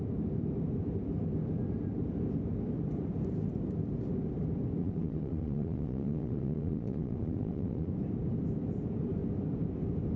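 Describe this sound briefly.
Steady cabin drone inside an Alitalia Airbus A320 climbing after takeoff: engine and airflow noise heard from a window seat over the wing, deep and unchanging in level.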